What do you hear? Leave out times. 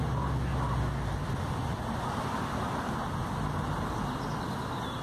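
Outdoor park ambience.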